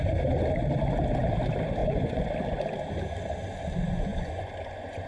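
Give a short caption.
Underwater sound of a scuba diver breathing through a regulator.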